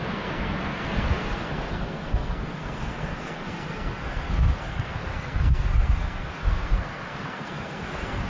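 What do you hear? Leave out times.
Wind blowing across the microphone: a steady rushing hiss.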